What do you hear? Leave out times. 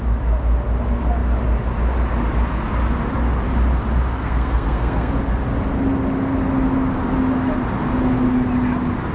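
Road traffic on a wide city boulevard: a steady low rumble of engines and tyres.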